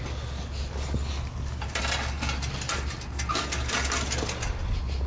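Footsteps crunching on dry, dead winter grass, an irregular run of steps heaviest from about two seconds in, over a low steady rumble.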